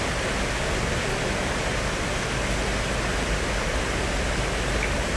Alnwick, UK - Torricelli ... water sculpture ...
Alnwick gardens ... Torricelli by William Pye ... an installation that shows hydrostatic pressure ... starts at 01:10 mins ... finishes 05:30 ... ish ..? lavalier mics clipped to baseball cap ...